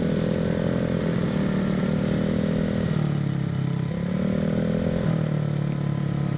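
Vespa automatic scooter's single-cylinder engine, rebuilt to a 63 spec and still being run in, running under way on a wet road. Its note drops about three seconds in, climbs again a second later and eases back after five seconds as the throttle is worked.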